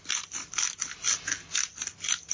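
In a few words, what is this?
pepper grinder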